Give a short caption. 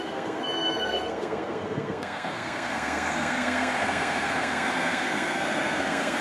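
Class 150 Sprinter diesel multiple unit with squealing brakes as it draws into the platform.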